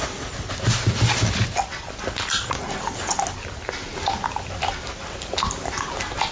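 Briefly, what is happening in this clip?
Close-miked wet licking of a glass plate coated with popping candy: many small tongue clicks and crackles.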